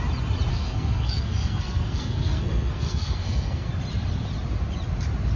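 Small birds chirping, many short high calls that drop quickly in pitch, over a steady low rumble.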